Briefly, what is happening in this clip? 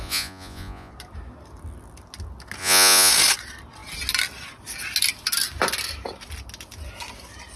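Aerosol can of WD-40 dry PTFE lubricant sprayed in several short hissing bursts.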